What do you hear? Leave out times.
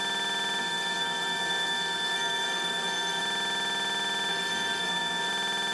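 A loud, unbroken horn-like buzzing tone, held at one pitch without any change.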